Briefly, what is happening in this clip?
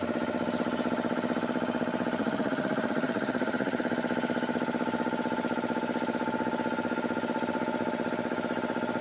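Power Craft 3 hp air compressor with a 120 L tank running steadily under power, an even mechanical hum with a fixed pitch.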